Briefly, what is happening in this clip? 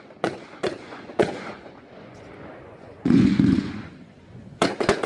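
Winda "Pyro Heaven" 500-gram firework cake firing.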